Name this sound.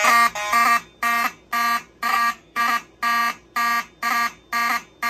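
fire alarm horn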